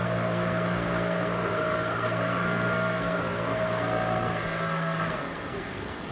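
A motor's steady hum with several held tones, low and mid-pitched, that cuts off about four and a half seconds in.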